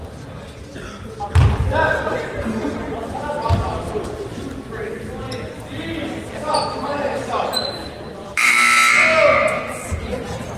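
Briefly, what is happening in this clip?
Basketball game in a large gym.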